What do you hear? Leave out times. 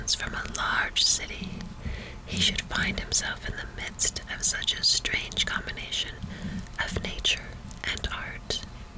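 A woman whispering close to the microphone, reading a text aloud in a soft, unvoiced voice.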